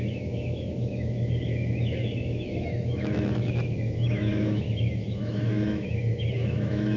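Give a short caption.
Steady low buzzing hum of a metal-casting plant's machinery running at a distance.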